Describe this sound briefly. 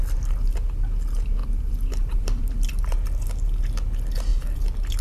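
A person chewing and biting crunchy food.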